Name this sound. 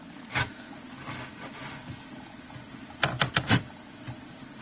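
clicks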